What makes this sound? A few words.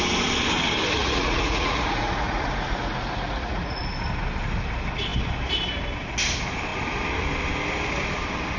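streetcar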